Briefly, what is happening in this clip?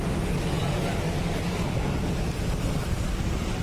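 Loud, steady low rumble on the open deck of a car ferry: the ship's engine rumble mixed with wind buffeting the microphone.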